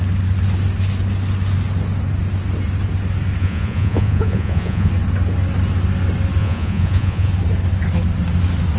Larkhill, Durrington, UK - 026 Archaeologists discussing solsticial alignments
Salisbury, UK, 26 January 2017, 11:42